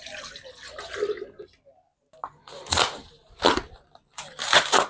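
Cream pouring softly into a glass blender jar for about a second and a half. After a pause come several sharp clacks and crinkles as packages are handled at an open refrigerator, the loudest near the end.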